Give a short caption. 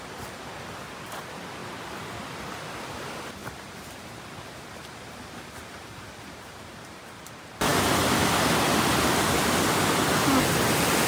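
Running water of a mountain river or waterfall, a steady even rush.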